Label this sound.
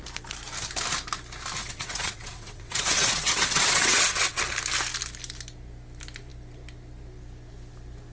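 rustling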